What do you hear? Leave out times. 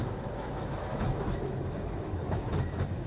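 Train rolling along the track: a steady low rumble with a few clicks of the wheels over rail joints.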